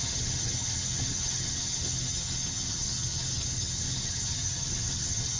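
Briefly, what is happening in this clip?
Carpet extractor's vacuum motor running with a steady hum and whine.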